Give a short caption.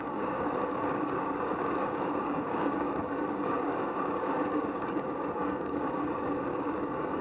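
Steady rush of wind over the microphone of a camera on a road bike moving at over 20 mph in a racing pack, with road and tyre noise beneath and a few faint clicks here and there.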